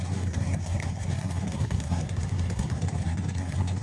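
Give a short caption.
Drag race car's engine running at a loud, low idle.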